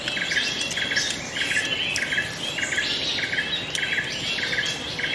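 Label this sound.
birds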